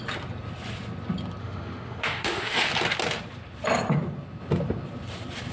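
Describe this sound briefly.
Clinks and clatters of hand tools and wires being handled during wiring work.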